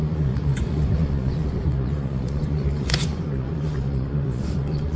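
Steady low background hum with a few faint clicks, the clearest a little over three seconds in.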